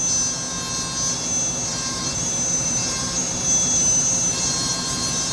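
High-speed rotary carving handpiece with a small stone bit, running with a steady high whine as it grinds fine splits into the feathers of a carved wooden decoy.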